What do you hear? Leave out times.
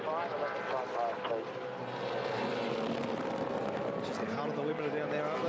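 A V8 Supercars race car engine running hard.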